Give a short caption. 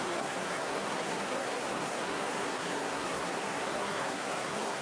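Small waterfall cascading over mossy rocks into a pool in a mountain stream: a steady, unbroken rushing of water.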